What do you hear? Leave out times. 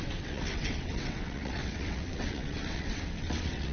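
A long rake of BOXN open freight wagons rolling steadily past: a continuous low rumble of steel wheels on rail, with many sharp clicks and clatters as the wheels run over rail joints.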